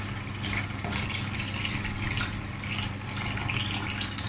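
Water pouring steadily from a plastic jug into a pot of simmering braised pork stew, splashing into the liquid.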